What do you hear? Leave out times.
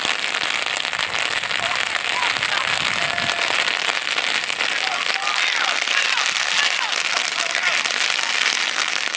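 Rain pattering close to the microphone, a dense steady crackle, with distant shouts and calls from players.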